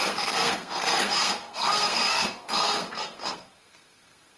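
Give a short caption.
Radio-control servo driving a model biplane's aileron back and forth, whirring in repeated short bursts with brief pauses between.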